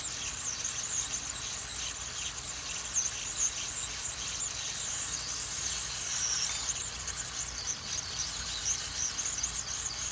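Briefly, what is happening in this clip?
Hot air rework station set to 480 degrees, blowing hot air onto a chip on a circuit board to loosen it. It makes a steady rush of air with a high, wavering whistle.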